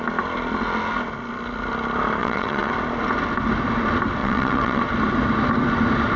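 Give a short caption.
Yamaha Ténéré adventure motorcycle's engine running under way on an off-road track.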